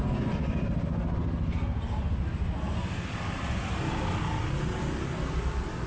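Road traffic passing: a steady low engine rumble from cars and motorcycles, with a swell of tyre hiss partway through.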